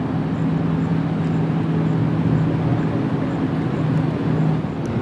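Motorboat engine running at speed as a cabin cruiser planes past, a steady low drone over a constant hiss.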